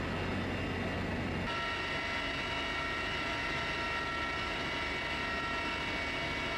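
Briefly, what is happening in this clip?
CH-53E Super Stallion heavy helicopter running, a loud, steady rotor and turbine noise that changes character abruptly several times.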